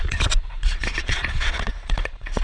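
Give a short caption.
Close handling noise on the action camera: fingers knocking and rubbing on the camera housing, a dense run of clicks and scrapes over a low rumble.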